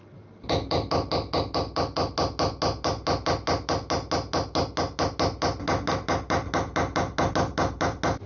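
Grooving chisel cutting a groove into an aluminium plate: a fast, even run of sharp metal-on-metal strokes, about five a second, starting about half a second in and stopping about a second before the end.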